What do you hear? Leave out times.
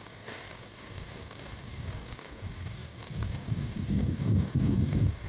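Steak sizzling steadily as it sears on a grate set directly over a Weber chimney starter of burning lump charcoal, with scattered crackles and pops of fat.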